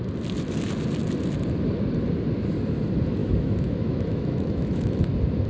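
Wind rumbling on the phone's microphone over the steady rush of surf breaking on the distant reef, with a brief hissy gust a second or so in.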